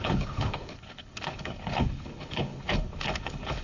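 Gear lever of a Toyota AE86's manual gearbox, fitted with a short shift kit, being rowed through the gears: a string of faint, short clicks and clunks as it moves through the gate and into each gear.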